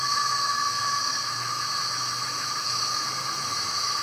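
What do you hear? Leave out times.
Chorus of male cicadas singing in the trees, a steady high-pitched drone at several pitches at once; it is the males' mating call to attract females.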